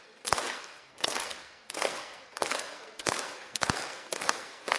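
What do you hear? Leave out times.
A large crowd clapping in unison with arms overhead: about a dozen single collective claps, each ringing on in the sports hall's echo.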